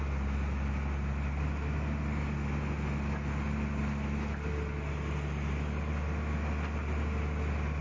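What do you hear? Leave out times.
Mitsubishi excavator's diesel engine running steadily under working load, heard from the cab, with a higher hum that comes and goes as the boom and bucket move through the mud and water.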